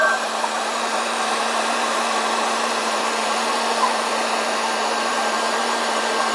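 Small electric heat gun running steadily, blowing hot air onto a heat-shrink butt connector to shrink and seal its ends: an even rush of air over a steady low hum from its fan motor.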